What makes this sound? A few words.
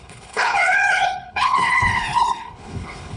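whine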